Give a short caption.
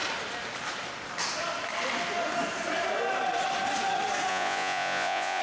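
Ice rink game sound: background voices of spectators.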